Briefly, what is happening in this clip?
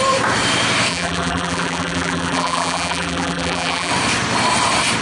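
Steel trowel scraping and smoothing wet cement render on a wall in several short strokes, over a steady engine-like background hum.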